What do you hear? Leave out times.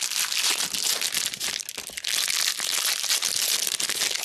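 Wrappers of 2022 Bowman Draft Jumbo baseball card packs crinkling and tearing as the packs are ripped open by hand.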